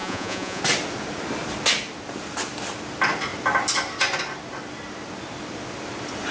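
Metal-on-metal clinks and knocks from working the lathe's levelling adjustment at the tailstock end, a few spaced out and a quick cluster of them about three to four seconds in, over a steady low hum.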